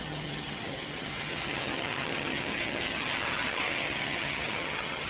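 Steady hiss of rain falling, swelling a little in the middle of the stretch.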